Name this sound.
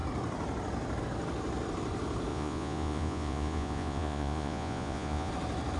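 car engine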